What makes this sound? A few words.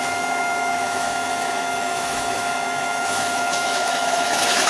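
seed cleaner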